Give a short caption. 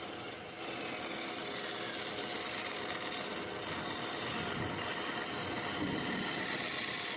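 Bandsaw running and cutting through a pine plank: a steady high whine over the noise of the blade in the wood, broken by a couple of short gaps.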